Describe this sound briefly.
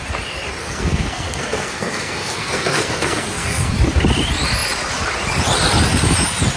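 Electric RC trucks' motors whining, rising and falling in pitch as they speed up and slow down, over a rough low rumble with a few dull thumps.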